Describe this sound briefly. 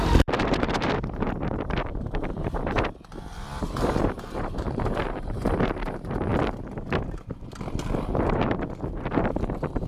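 Trials motorcycle engines running and revving as riders climb a rocky stream section, the pitch rising and falling several times.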